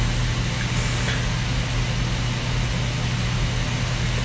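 Steady low hum with a faint even hiss: room tone, with no distinct events.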